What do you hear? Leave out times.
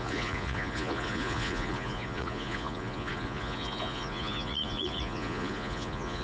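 Waterside sounds: water splashing and lapping.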